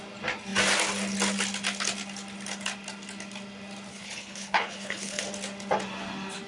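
Log splitter pushing a log onto its wedge: the wood cracks and splinters in a loud burst of crackling about half a second in, then gives a few sharper cracks and knocks near the end, over a steady machine hum.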